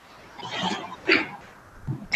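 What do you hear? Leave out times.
Near quiet, with a few faint soft sounds of a person moving on a yoga mat.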